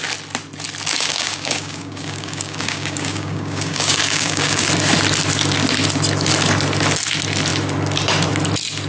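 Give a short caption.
Plastic packaging being crinkled and torn open by hand, with a utility knife slicing through the plastic wrap and tape on a cardboard box.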